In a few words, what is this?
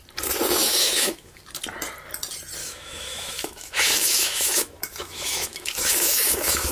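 cutlery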